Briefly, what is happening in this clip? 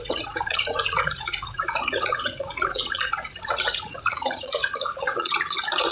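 Water pouring from a small wall-mounted spillway waterfall into a koi pond, a steady splashing and trickling.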